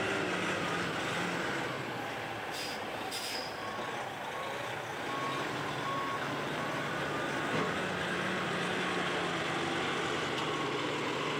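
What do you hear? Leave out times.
Semi-truck's diesel engine running as the tractor manoeuvres a container trailer.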